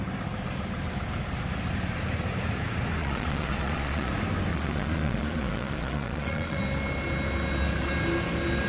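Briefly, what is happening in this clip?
Kubota MU5502 tractor's diesel engine running steadily as the tractor rolls forward down the steel loading ramps off a trailer, with road traffic passing.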